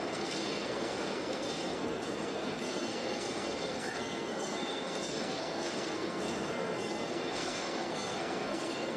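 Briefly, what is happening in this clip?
Train running on rails, its wheels clicking over the rail joints in a steady rhythm.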